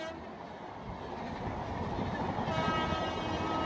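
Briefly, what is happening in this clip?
WDG-3A diesel locomotive's horn sounding two long blasts.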